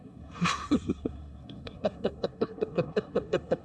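A person's quick breathy gasp just under a second in. From about two seconds in, a steady run of short voiced huffs follows, about five a second, the rapid breathing of a swimmer in cold water.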